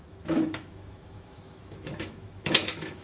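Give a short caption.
Scattered clinks, knocks and scrapes as a steel hand-saw blade, its metal back strip and plastic handle are handled and fitted together on a workbench.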